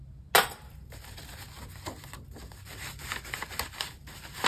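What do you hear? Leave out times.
Scraping of a tool clearing leftover stencil butter.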